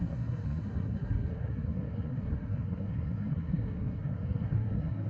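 Steady low rumble of a car driving, heard from inside the cabin, with a single short click near the end.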